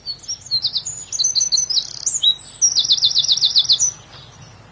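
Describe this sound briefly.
A songbird singing: a string of high chirps and whistled notes.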